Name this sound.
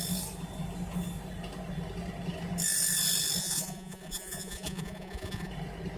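table saw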